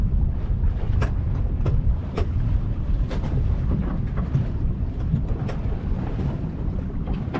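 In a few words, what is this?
wind, underwater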